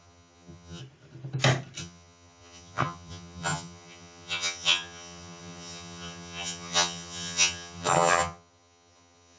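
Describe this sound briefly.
Brass fittings and hand tools clinking and knocking against a small copper boiler shell as the sight-glass fittings are trial-fitted and tightened: sharp metallic clinks.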